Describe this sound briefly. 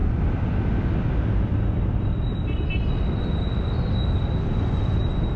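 Steady city street traffic noise, a constant low rumble.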